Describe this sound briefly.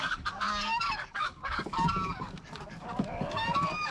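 A backyard flock of chickens clucking and squawking.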